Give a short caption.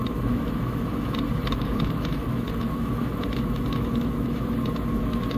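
Fiat Panda Cross driving steadily on a snowy road, heard from inside the cabin: a continuous engine and tyre rumble.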